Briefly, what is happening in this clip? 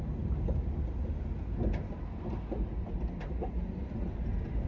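Car driving slowly in city traffic, heard from inside the cabin: steady low engine and road rumble, with voices mixed in.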